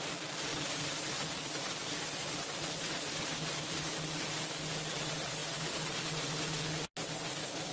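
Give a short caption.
Water churning and splashing in an ultrasonic cleaning tank over a steady machine hum.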